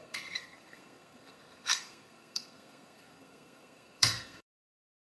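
A handful of sharp clicks and short metal clinks, one ringing briefly, as a spring-loaded espresso tamper and a 58 mm portafilter are handled and the portafilter is fitted into the Flair 58's brew head. The loudest knock comes about four seconds in, and then the sound cuts off.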